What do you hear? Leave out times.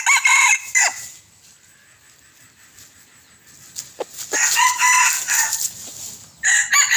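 Young red junglefowl cocks, about eight to nine months old, crowing.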